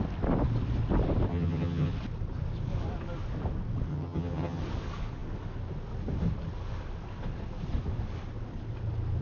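A 150 hp outboard motor running under way, with wind buffeting the microphone and sea water washing past the hull.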